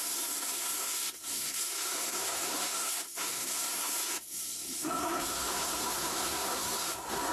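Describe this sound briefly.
Plasma cutter hissing as it cuts through a rusty steel Jeep frame, stopping and restarting briefly several times.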